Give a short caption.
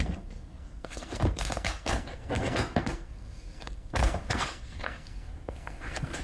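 Scattered light knocks, clicks and rustles of a canvas and wooden easel being handled, coming irregularly.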